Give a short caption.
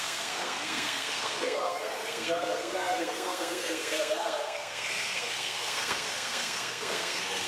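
A pack of 4x4 short-course RC trucks racing on an indoor dirt track: a steady hiss with a faint high whine from their motors and tyres, which goes on throughout. Indistinct voices come and go over it.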